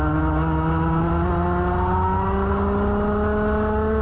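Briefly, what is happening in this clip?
Rotax Max 125 cc two-stroke kart engine heard onboard at racing speed. Its pitch climbs steadily on the straights and drops sharply several times as the throttle comes off for the corners, over a steady low rumble.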